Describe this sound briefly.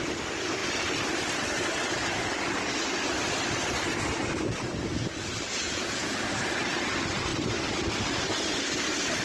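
Steady rain falling on a wet street and on an umbrella held over the phone, a constant hiss that swells louder several times.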